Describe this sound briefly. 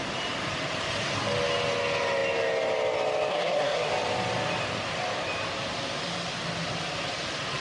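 Model freight train running past on its track: a steady rolling rumble of wheels and motor.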